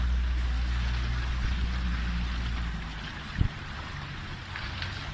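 Motorboat engine running steadily under way, with water rushing and splashing past the hull. The low rumble eases about three seconds in, and a single low thump follows shortly after.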